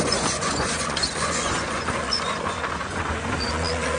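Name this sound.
heavy machinery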